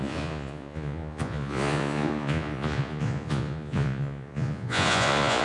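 Basketballs bouncing on a gymnasium floor: separate thuds at irregular spacing, with a short loud rush of noise about five seconds in.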